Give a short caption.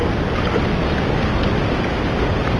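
North American river otters moving about on a wooden boardwalk: a few faint taps and knocks.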